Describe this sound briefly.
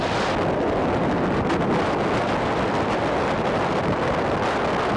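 A car driving at freeway speed, heard as a loud, steady rush of wind on the microphone mixed with road noise.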